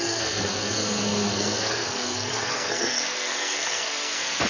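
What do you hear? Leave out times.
Power tool spinning a dry diamond core drill bit, running steadily, with loud grinding spells as the bit cuts.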